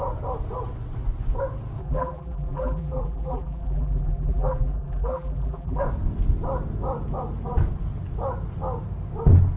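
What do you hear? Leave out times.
A pickup truck engine running loudly as the truck and its trailer pull past close by.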